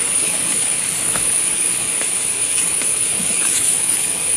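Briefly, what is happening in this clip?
Steady high-pitched drone of insects over the rushing trickle of a small rocky forest stream.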